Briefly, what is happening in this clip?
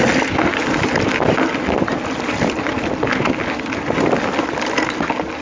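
Bicycle rolling over a rough dirt and gravel trail: tyres crunching and the bike rattling with many small clicks and knocks.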